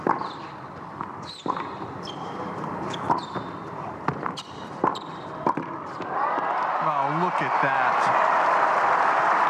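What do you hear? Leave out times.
Tennis rally on a hard court.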